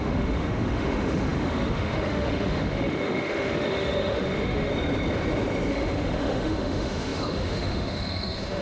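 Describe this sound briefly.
CN freight train of loaded hopper cars rolling past in a steady rumble of wheels on rail.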